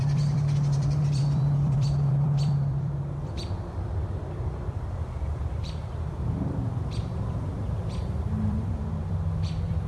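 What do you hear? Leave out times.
Small birds chirping in short, repeated high notes.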